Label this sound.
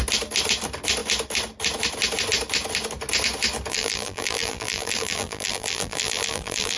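typewriter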